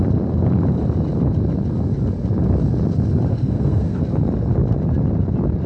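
Wind buffeting the microphone as a loud, fluctuating rumble, with the engine noise of a distant vehicle under it.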